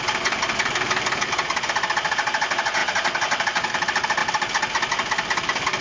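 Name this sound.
diesel engine starter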